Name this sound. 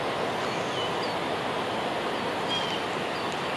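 bird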